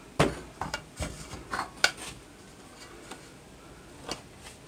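Light clinks and knocks of a wire whisk and scraper against a stainless steel mixing bowl as the bowl is picked up and handled: half a dozen in the first two seconds or so, then one more about four seconds in.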